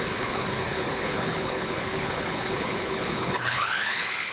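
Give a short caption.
A steady background hum.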